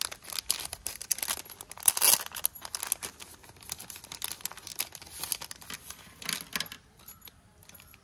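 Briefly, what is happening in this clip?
A clear plastic zip bag crinkling and rustling in the hands as plastic pens are slid out of it. Pens click against each other and clack down onto a wooden table, with a few louder handling bursts along the way.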